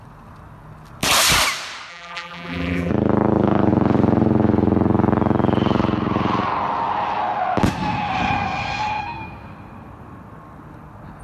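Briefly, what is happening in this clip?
A 5-inch brown-wrap rocket firework: after some scattered knocks and thumps, a very loud sudden burst as it goes off.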